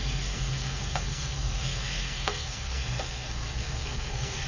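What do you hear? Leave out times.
Cubed pork going into hot oil with sautéed onion and garlic in a wok.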